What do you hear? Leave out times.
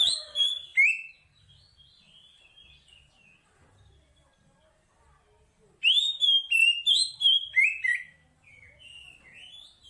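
Female Oriental magpie-robin (kacer poci) singing a call to draw a male.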